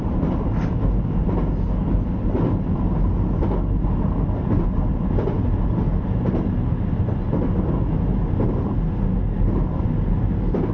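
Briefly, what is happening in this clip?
Running sound of a JR Kyushu 817 series electric multiple unit, heard from inside the motor car KuMoHa 817-1009: a steady rumble of wheels on rail as the train runs at an even pace, with a few faint clicks.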